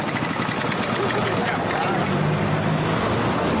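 Motorised sugarcane juice press running, its flywheel and gears turning with a steady, fast mechanical rattle.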